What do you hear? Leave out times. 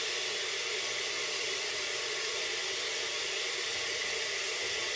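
Countertop blender running steadily and loudly, blending a green smoothie.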